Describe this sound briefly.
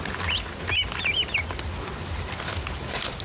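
Pekin ducklings peeping.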